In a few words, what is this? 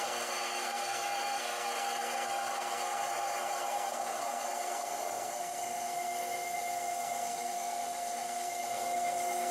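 metal lathe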